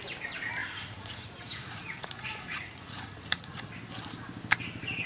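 Fingers kneading and squishing a moist ground coconut-and-mustard paste in a clay bowl, in quick irregular strokes, with two sharp clicks in the second half. Birds call in the background.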